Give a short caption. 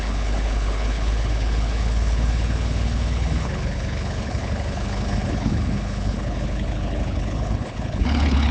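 Mobile crane's diesel engine running steadily while the crane lifts and carries a heavy machine-tool bed slung beneath its boom.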